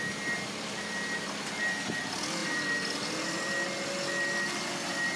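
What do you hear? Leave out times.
A backup alarm beeping at an even pace over a running engine whose pitch rises and falls.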